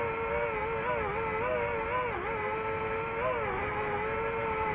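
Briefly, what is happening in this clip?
DJI FPV drone's motors and propellers whining at a steady pitch.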